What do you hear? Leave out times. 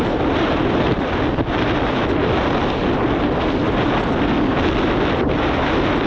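Steady wind rushing and buffeting over the microphone while cycling at speed on a road bike.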